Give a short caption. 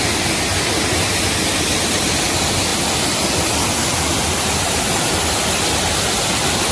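Small waterfall pouring over rock into a pool and down shallow cascades: a steady, even rush of falling water.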